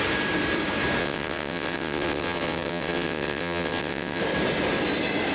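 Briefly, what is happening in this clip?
Freight train cars rolling steadily past at speed, with the constant rumble and clatter of steel wheels on rail. Several short high-pitched wheel squeals come and go, and a steady high tone runs underneath.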